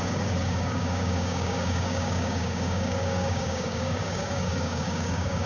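Caterpillar crawler bulldozer's diesel engine running steadily under load as the machine pushes a bladeful of earth: an even, low drone.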